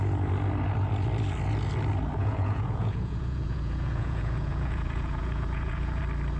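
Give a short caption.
High-pressure drain jetter running, its engine humming steadily under the rush and hiss of water as the jetter hose is pushed up a stormwater pipe blocked with tree roots.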